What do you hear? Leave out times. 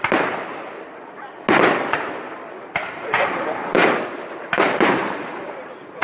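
Fireworks display.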